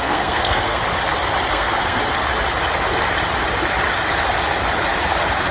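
Steady rush of river water spilling over a small weir.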